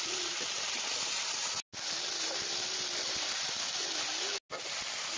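Spice paste frying in hot oil in an iron kadhai: a steady sizzling hiss while a spatula stirs it. The sound cuts out completely for a moment twice, about one and a half and four and a half seconds in.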